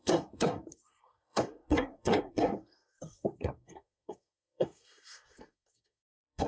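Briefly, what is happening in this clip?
Rapid metal-on-metal knocks: vise grips used as a hammer, tapping the hinge rod of a Kubota zero-turn mower's discharge chute into its bracket.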